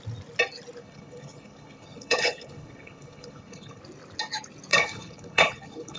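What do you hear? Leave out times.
Chicken gizzard-and-liver curry simmering in a pot.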